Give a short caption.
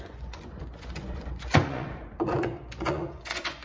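A hammer tapping a flat prying blade into a glued joint of an old wooden cabinet frame to work the piece loose. It gives a series of irregular sharp knocks.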